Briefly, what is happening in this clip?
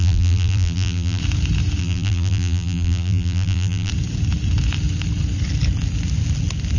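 Beef steak sizzling on a small griddle pan over a wood-burning mini stove, with light crackles from the fire, over a steady low rumble.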